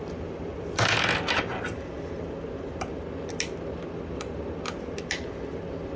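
Plastic spudger prying at the internals of an opened Samsung Galaxy S10 Plus: a short burst of crackling clicks about a second in, then a few light isolated clicks and taps, over a faint steady hum.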